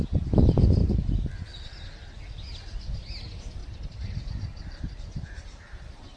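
Birds chirping in the trees over a low outdoor background, with a loud low rumble in the first second and a half.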